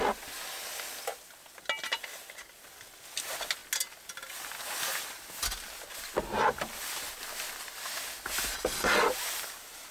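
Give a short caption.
Scattered clicks, clinks and knocks of handling an air fryer and its glass basket, with tongs picking up fried chicken pieces and setting them on a tray.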